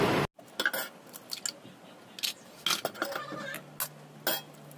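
Steel spoon tapping the shell of a raw egg over an enamel bowl to crack it: a series of sharp, irregular clicks. Before that, a steady hiss cuts off abruptly about half a second in.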